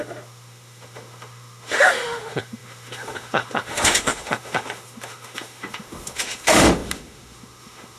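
A door being handled, with a run of clicks and knocks and then one loud bang about seven seconds in as it is shut. A steady low electrical hum runs underneath.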